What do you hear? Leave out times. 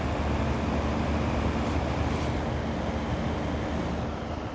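Electric space heater's fan: a few sharp clicks.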